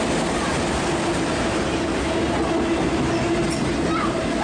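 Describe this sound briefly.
Loaded autorack freight cars rolling past close by: a steady, loud rumble of wheels on rail, with a steady tone held under it.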